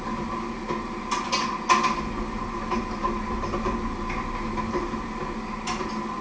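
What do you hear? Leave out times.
Light clicks and knocks of kitchen utensils against dishes and a wooden cutting board during food preparation.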